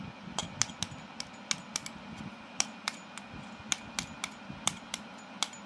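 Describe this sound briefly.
A knife tapping the shell of a hard-boiled chicken egg held in the hand, cracking it for peeling.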